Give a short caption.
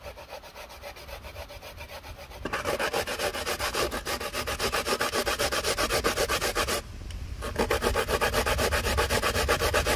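Coconut being grated on a hand grater.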